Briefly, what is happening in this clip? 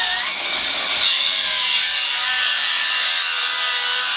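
Cordless plunge track saws cutting into a timber beam.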